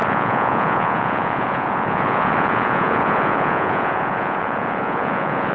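Titan rocket engines firing during a launch: a loud, steady rush of noise.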